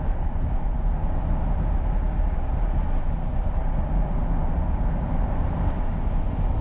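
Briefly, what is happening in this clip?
Road and wind noise of a pickup truck driving, heard from outside by the side mirror as a steady rushing hiss.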